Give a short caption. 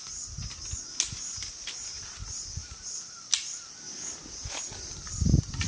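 Steady, pulsing high chorus of insects, with scattered sharp clicks and snaps and a few low rustling thumps.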